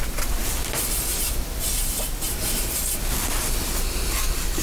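Paintbrush scrubbing and stirring watercolour paint in a metal paint tin's mixing well, a soft irregular scratching, with one sharp tap of the brush on the tin about a second in. Red is being worked into black to darken it.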